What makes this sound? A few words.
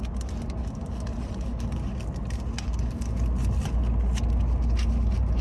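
car interior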